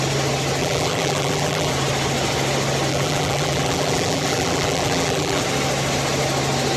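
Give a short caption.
Helicopter in flight heard from inside the cabin: a steady low drone of engine and rotor under a constant rushing noise.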